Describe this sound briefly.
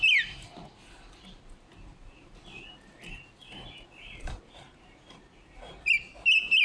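Caged female silver-eared mesia singing.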